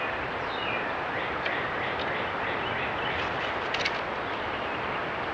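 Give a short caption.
Outdoor ambience through a trail camera's microphone: a steady hiss with faint bird calls, and a few sharp clicks.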